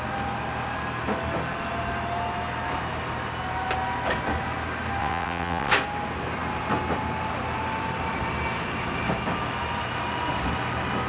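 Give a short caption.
Diesel railcar running on a small rural line, heard from the driver's cab: a steady engine drone under a whine that rises slowly in pitch as the car gathers speed, with a few sharp clicks from the track.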